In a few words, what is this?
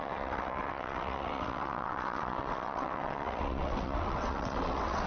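road traffic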